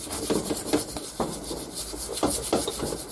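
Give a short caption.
Small brass wire brush scrubbing steel pliers in a plastic tub: quick, irregular, faint scratchy strokes.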